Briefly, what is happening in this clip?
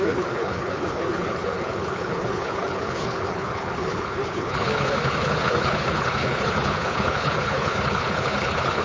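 Fire engine's diesel engine idling steadily.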